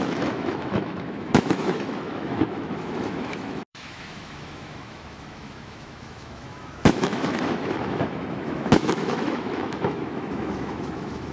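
Myth And Mayhem aerial firework shots bursting overhead: four loud bangs in two pairs, each followed by a spread of crackling. Near the end a short whooshing hiss marks the next shot leaving the tube.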